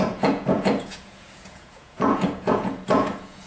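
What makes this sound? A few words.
wheel bearing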